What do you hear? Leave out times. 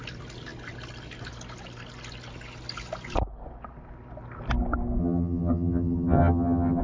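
Water trickling in a galvanized stock-tank pond over a faint steady hum.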